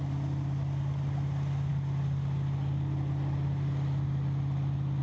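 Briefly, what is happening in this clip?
Motorboat engine running with a steady, unchanging drone at wake-surfing speed, over the rushing wash of the boat's wake.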